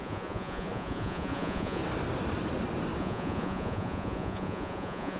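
Ocean surf breaking and washing up the beach in a steady rush, swelling slightly for a second or so midway.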